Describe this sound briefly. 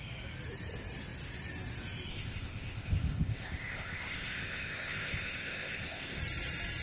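Wind buffeting the microphone.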